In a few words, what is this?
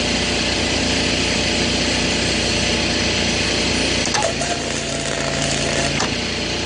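welding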